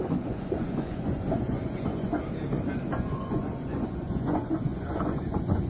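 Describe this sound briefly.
Steam-hauled passenger train rolling past close by, its wheels clattering over the rails in a continuous rumble.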